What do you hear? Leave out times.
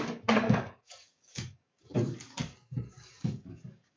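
Trading card boxes, packs and a metal tin being handled and set down on a glass counter: a string of knocks and thunks.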